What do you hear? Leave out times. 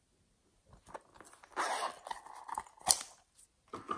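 Hands crinkling and tearing thin plastic packaging, in several crackly bursts with quiet stretches between.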